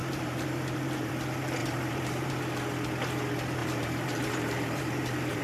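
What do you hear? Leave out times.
Mahindra 475 DI tractor's four-cylinder diesel engine running steadily at a constant speed, heard close up from the driver's seat while pulling a cultivator.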